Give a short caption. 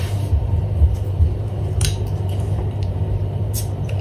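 A bottle of 11% Russian imperial stout being opened.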